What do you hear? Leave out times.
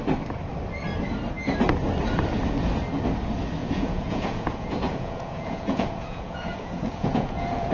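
Local train running, heard from inside the carriage.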